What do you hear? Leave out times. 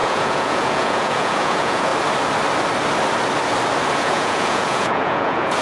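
Semi-trucks driving through deep floodwater: a steady, loud rushing wash of water with the trucks running under it.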